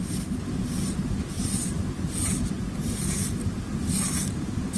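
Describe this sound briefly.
Pencil scratching on a sheet of paper.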